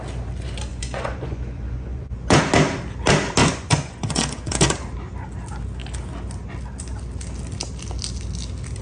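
Hard-boiled eggshells being cracked and peeled by hand: a quick run of sharp crackles starting about two seconds in and lasting a couple of seconds, with quieter shell crinkling around it.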